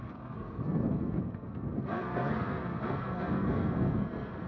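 Snowmobile engine running, then revving up about two seconds in, its pitch rising and wavering as the track spins on the truck's sled deck.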